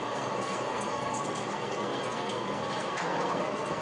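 Water bottle filling station running a steady stream of water into a bottle. Two louder sudden noises break in, about three seconds in and again at the end.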